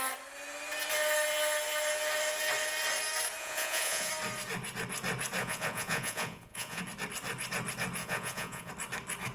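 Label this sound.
file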